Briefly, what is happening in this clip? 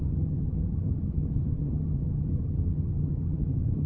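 Steady low rumble of cabin noise inside a Boeing 737-300 in flight, heard over the wing: the jet's CFM56 turbofan engines running, mixed with air rushing past the fuselage.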